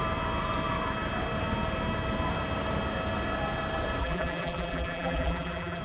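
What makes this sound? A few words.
drone noise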